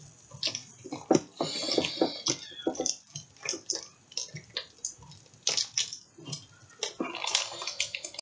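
Plastic wrapping and cardboard packaging of a Pokémon trading-card box being handled and pulled open: irregular crinkling, crackling and tearing, busiest about one and a half seconds in and again near the end.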